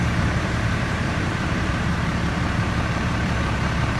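Car engine running with a steady low hum.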